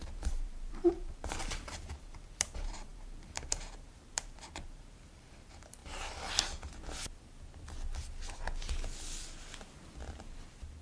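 Close-up handling sounds of metal tweezers placing a small sticker on a paper diary page: several sharp little ticks and taps, with a few soft rustles and scrapes of paper being brushed.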